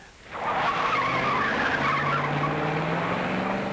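Traffic of late-1940s cars waiting at an intersection, engines running and revving, starting about half a second in after a brief lull. One engine note rises slowly in pitch near the end.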